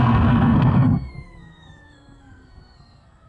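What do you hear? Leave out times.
Onboard sound of a jet-powered RC car at speed on a runway: a loud, steady rush of wind, tyres and engine, broken by abrupt cuts.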